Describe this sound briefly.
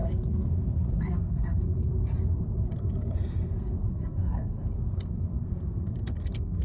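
Low, steady road and engine rumble inside a moving car's cabin.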